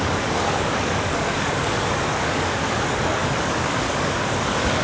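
Ocean surf breaking and washing up the beach, a steady hiss with no change in level.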